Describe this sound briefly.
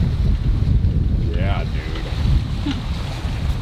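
Wind buffeting the microphone in a steady low rumble.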